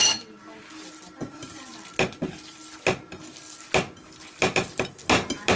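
A mixing bowl knocking and clinking against the countertop as a potato and meat filling is mixed in it by hand: about ten sharp knocks at uneven intervals, closer together near the end.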